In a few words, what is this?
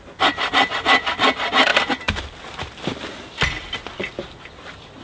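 hand saw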